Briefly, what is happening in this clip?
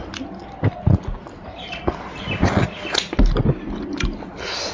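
Close-miked chewing, lip-smacking and finger-licking: wet mouth clicks as a man eats spicy mutton with his fingers and sucks the gravy off them.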